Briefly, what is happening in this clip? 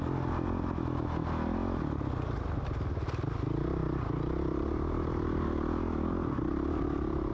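Off-road dirt bike engine running continuously while being ridden, its pitch rising and falling with the throttle.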